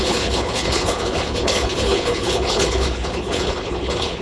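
Tormach 1100MX automatic tool changer carousel rotating under power as it references the tool tray, with a loud, continuous rattling. This is the jitter the owner blames on a faulty tool changer.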